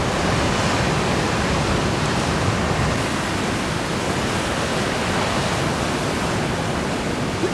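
Ocean surf and wind as one steady, even rushing hiss, with no distinct events.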